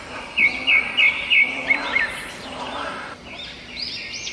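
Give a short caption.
Bird calls, most likely the great hornbill.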